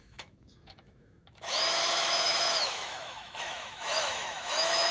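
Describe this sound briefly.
Makita cordless grease gun pumping grease into a grease fitting on a Kubota BX23s loader. After a few faint clicks.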